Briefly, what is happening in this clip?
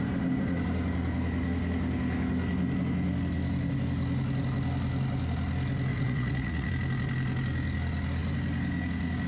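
A car engine running at a steady, unchanging pitch, loud and continuous.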